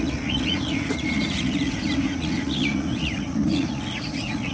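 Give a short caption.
A flock of starlings calling, many short overlapping chirps and whistles, over a steady low background hum.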